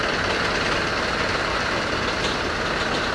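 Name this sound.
truck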